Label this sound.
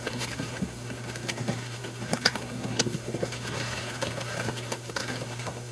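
cloth rag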